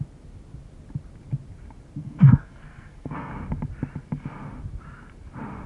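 Mountain bike knocking and rattling over a rough trail, with the rider breathing hard in repeated short breaths. One loud thump about two and a half seconds in.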